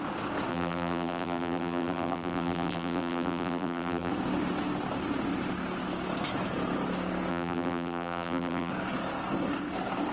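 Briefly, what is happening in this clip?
Large wood chipper running steadily, a loud machine drone with its feed conveyor moving, and a few sharp knocks scattered through it.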